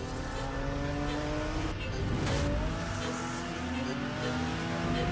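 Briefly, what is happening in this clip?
Car engine accelerating under load, its note climbing steadily in pitch.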